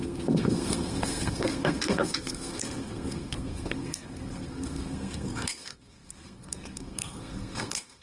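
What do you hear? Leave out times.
Irregular small clicks and taps of a metal hand tool and plastic parts as an RC car's wheel hub assembly is worked apart by hand, over a faint steady hum.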